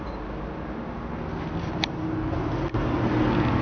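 Road traffic noise from the street, a steady rumble that gets louder about three seconds in, with a brief high squeak about two seconds in.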